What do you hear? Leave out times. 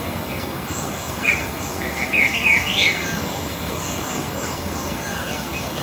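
Small birds singing over the steady rush of a river.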